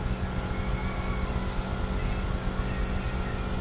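Steady low rumble with a constant mechanical hum: the room's background noise, with no distinct events.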